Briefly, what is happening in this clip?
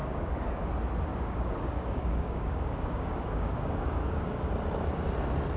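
A car driving through city traffic, with steady road and engine noise heaviest in the low rumble.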